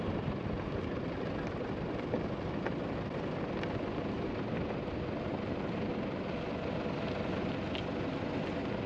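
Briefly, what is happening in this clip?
A vehicle driving, its engine running steadily under road noise, with the engine note shifting a few times.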